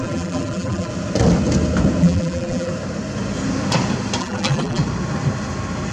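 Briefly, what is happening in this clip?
Kobelco SK75 mini excavator's diesel engine working under hydraulic load, with rock and dirt clattering into a dump truck's bed in several bursts.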